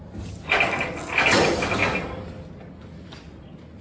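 Metal clanking and rattling from a box truck's roll-up rear door and its latch, two loud clanks less than a second apart near the start, then fading.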